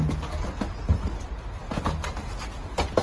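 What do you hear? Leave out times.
Scattered knocks and bumps of a wooden stud wall frame being shifted and set into a wall opening.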